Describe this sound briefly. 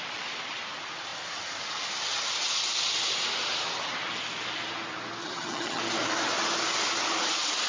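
Road traffic passing on a wet, slushy road: tyres hissing on the wet surface.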